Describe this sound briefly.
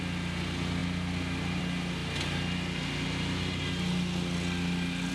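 Commercial stand-on lawn mower engines running steadily, with the engine note shifting a little now and then as one mower cuts through tall, wet grass.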